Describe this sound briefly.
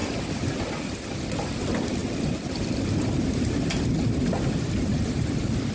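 Rain falling steadily in a thunderstorm.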